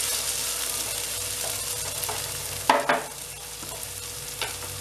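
Diced potatoes, onion and green peas sizzling in oil in a nonstick frying pan while a spatula stirs and scrapes through them. A sharp knock about three seconds in, after which the sizzling is quieter, with a few lighter clicks.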